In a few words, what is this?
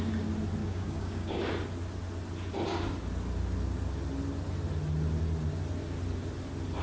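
breathing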